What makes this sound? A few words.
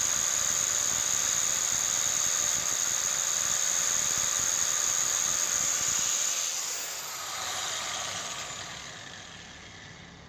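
angle grinder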